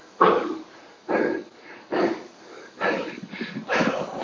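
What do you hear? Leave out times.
A man panting hard for breath after an all-out rowing-machine piece.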